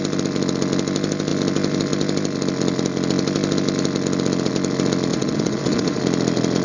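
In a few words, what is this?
brush cutter engine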